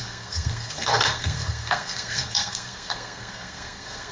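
Light metallic clicks and clinks of a socket extension and nut knocking against engine parts as a nut is guided onto its stud by hand. A sharp click at the start, a cluster about a second in and a few single taps after, over a low hum.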